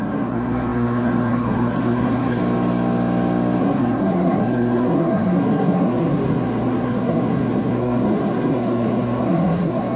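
Engine of a small wooden river boat running steadily under way, one even drone that starts suddenly and fades out near the end.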